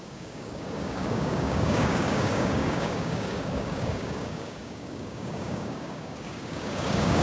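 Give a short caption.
Small waves breaking and washing up a sandy beach.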